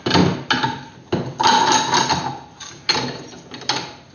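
Metal tools clanking and rattling: a wrench on a long steel extension bar and an angle grinder knocking against a steel bench vise as they are handled. About eight sharp knocks, several with a brief metallic ring.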